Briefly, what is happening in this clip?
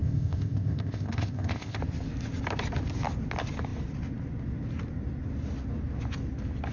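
Paper pages and tucked-in cards of a handmade envelope journal being handled and flipped: crisp rustles and soft taps.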